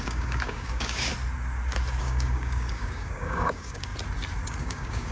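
Light clicks and rustling of plastic-bagged small tools being handled, over a low steady hum, with a single knock about three seconds in.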